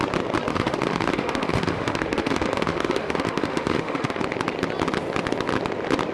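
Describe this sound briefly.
Fireworks finale barrage: dense, unbroken popping and crackling as many small shells and gold crackle effects burst in quick succession.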